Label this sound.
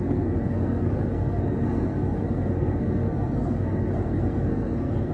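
car interior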